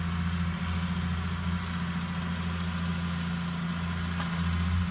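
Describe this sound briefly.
Komatsu D31 crawler bulldozer's diesel engine running steadily with a low hum as the machine pushes dirt.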